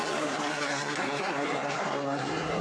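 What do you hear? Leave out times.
Six North American SNJ Texans passing overhead in formation, their Pratt & Whitney R-1340 nine-cylinder radial engines and propellers running in a steady, loud drone.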